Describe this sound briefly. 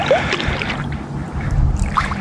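Small wind-driven waves lapping and gurgling around flooded brush and reeds at the lake edge, with wind rumbling on the microphone.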